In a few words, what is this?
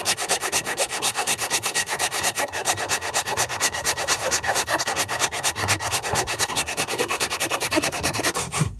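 hand saw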